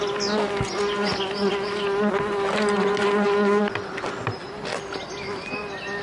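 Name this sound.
insect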